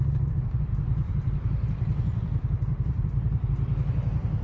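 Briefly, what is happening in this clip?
Motorcycle engine running and pulling away.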